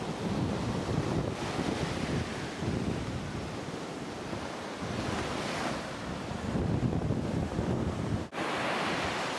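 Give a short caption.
Surf breaking and washing up on a sand beach, with wind buffeting the microphone as a low rumble in the first part.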